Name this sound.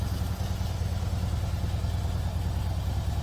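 motorcycle engine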